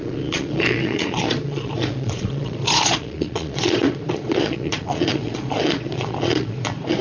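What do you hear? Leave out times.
Close-up biting and chewing of raw bitter gourd (bitter melon): many sharp, crisp crunches of the firm, ridged flesh over wet chewing.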